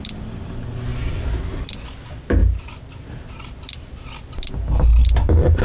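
Fabric shears cutting through bedsheet fabric on a table: a series of sharp snips of the blades, a second or so apart. Dull low thumps come in, loudest near the end.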